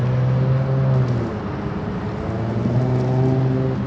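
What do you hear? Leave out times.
Engine noise over a steady roar.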